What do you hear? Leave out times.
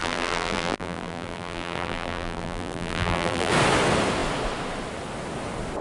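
Ocean surf: waves breaking and washing up a beach in repeated swells.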